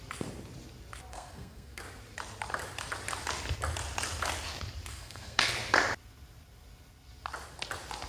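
Table tennis rally: the celluloid ball clicks sharply off the paddles and the table in a quick, irregular series. A louder pair of strikes comes about five and a half seconds in, then a short lull, and the clicking starts again near the end.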